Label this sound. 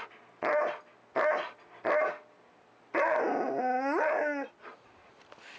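dog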